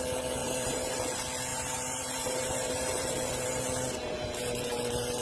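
Small air-cooled moped engine running under way, a steady engine note holding one pitch, with a hiss of wind and road noise over it.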